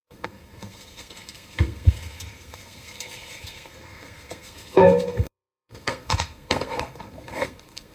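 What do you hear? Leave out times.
Hands loading a front-loading washing machine: scattered clicks and knocks from the door and drum as detergent pods and laundry go in.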